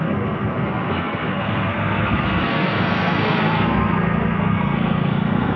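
Tour bus driving past close by with engine and tyre noise, then the low engine hum of a second bus approaching and growing stronger about halfway in. No horn sounds.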